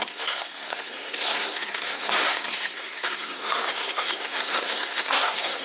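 Dry fallen leaves crunching and crackling under footsteps, in an irregular run of crisp rustles.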